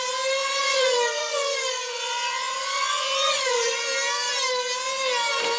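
Two F2D control line combat models' small 2.5 cc glow engines screaming at full throttle, a high steady whine whose pitch wobbles up and down as the planes circle the pilots.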